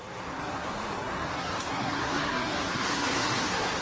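Steady road traffic noise: cars driving along a street.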